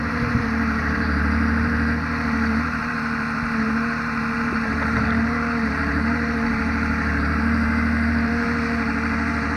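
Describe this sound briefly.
Timber forwarder's diesel engine running steadily under load, its pitch wavering slightly as the machine works through unloading.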